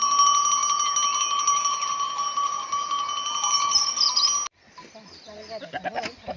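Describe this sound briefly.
A flock of sheep on open pasture, with bells ringing steadily among them and a few short bleats.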